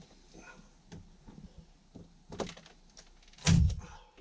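Nail gun firing once about three-quarters of the way through, a single sharp bang, fixing a board of ceiling cladding; light clicks and knocks of handling the tool and board come before it.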